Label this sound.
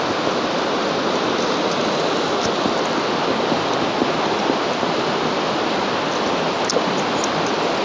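ambient noise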